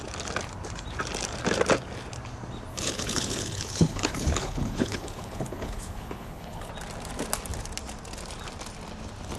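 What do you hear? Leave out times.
Items being handled, with scattered small knocks and rustles, and footsteps on a paved driveway.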